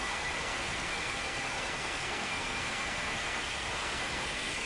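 Search-and-rescue helicopter running steadily at a hover, a loud constant rush of turbine and rotor with a steady high whine over it, heard at the open cabin door.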